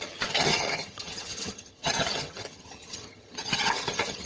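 A hand mattock striking and scraping into dry, gravelly soil and stones, a few irregular chopping blows.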